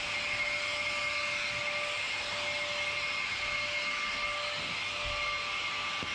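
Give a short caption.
1800-watt vacuum cleaner motor in a homemade PVC-pipe leaf blower, starting up and running with a whine over a rush of blown air.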